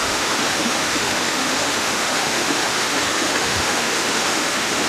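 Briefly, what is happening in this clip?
Small waterfall pouring steadily down a narrow rocky gully and splashing over stones into the stream below: an even, unbroken rush of falling water.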